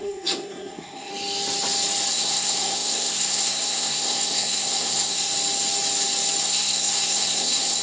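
A switch clicks about half a second in; then the Boeing 707 CPA-24 navigation computer's motor-driven gear mechanism starts up and runs with a steady whir and a thin high whine over a low hum.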